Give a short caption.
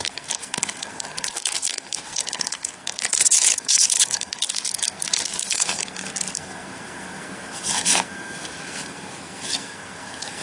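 Foil trading-card booster packs being torn open and crinkled in three loud bursts, with quieter clicks and rustles of cards being handled and flicked through in between.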